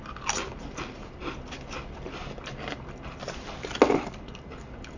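Pringles potato crisps being crunched and chewed close to the microphone: a run of short crackles, with a louder crunch a little past three and a half seconds in.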